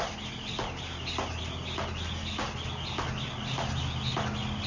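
Jump rope slapping a concrete patio in a steady rhythm, a little under two slaps a second, with a swishing whir of the rope between slaps. A steady low hum runs underneath.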